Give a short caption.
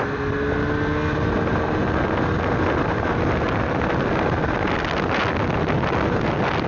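Snowmobile engine running at a steady pitch under rushing wind on the microphone.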